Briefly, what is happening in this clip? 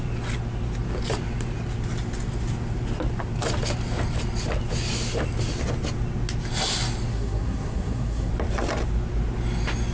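Trading cards being handled and put away: scattered light clicks and rustles of card stock sliding and tapping together.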